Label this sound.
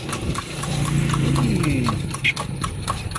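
horse hooves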